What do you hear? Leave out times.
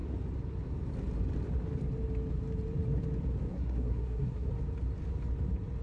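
A vehicle driving on a snow-covered mountain track.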